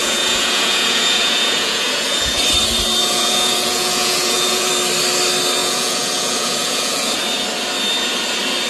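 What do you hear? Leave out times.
Kogan SmarterHome LX16 robot vacuum cleaner running: a steady suction rush with a high, thin whine and a lower hum.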